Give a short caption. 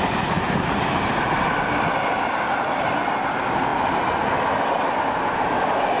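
Container freight train of flat wagons loaded with shipping containers passing close by. The wheels and wagons make a loud, steady rolling rumble and rattle on the rails.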